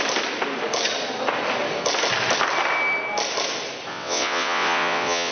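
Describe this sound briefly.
Airsoft pistol firing quick strings of sharp shots, echoing in a large indoor hall.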